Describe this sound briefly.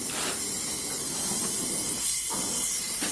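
Oxy-fuel gas torch flame hissing steadily while heating a steel rod and melting a filler rod into the joint, with faint scattered crackles.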